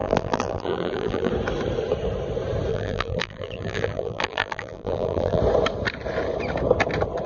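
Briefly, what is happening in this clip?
Skateboard wheels rolling on rough concrete, with repeated sharp clacks as the tail pops, the deck scraping as it slides on a concrete ledge in noseslides, and the board and wheels slapping down on landings, over several attempts.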